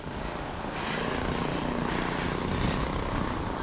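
Wind buffeting the microphone and street traffic noise while riding a bicycle at speed, swelling over the first second and then holding steady, with a faint engine-like drone in the mix.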